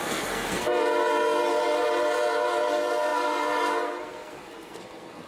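Train wheels rolling past on the rails, then about a second in the lead SD40E locomotive's air horn sounds one long blast, a steady chord of about three seconds that stops and echoes away.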